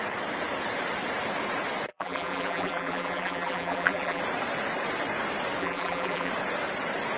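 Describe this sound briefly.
Steady rush of flowing water, an even hiss with no rhythm or tone.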